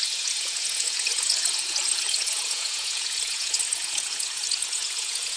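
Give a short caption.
Steady hiss of river water heard through an underwater microphone, with a fine crackle in it and a few small ticks.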